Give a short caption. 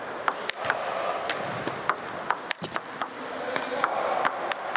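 Table tennis balls clicking off the table and off rubber bats in quick, irregular succession during backhand flick play in a large hall.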